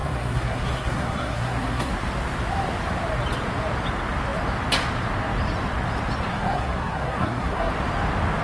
廣濟廟, Jinning Township - Birds singing
In front of a small temple, Traffic Sound, Birds singing
Zoom H2n MS+XY